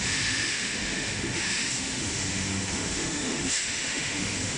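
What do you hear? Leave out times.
Machinery of a plastic-bottle production and packing line running: conveyors and an automatic bottle packaging machine giving a loud, steady mechanical din with a high hiss and occasional clicks.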